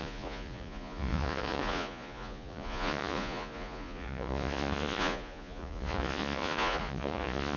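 Skis scraping and hissing across firm snow in linked turns, a swell of noise with each turn about every one and a half seconds. Wind rumbles on the microphone throughout.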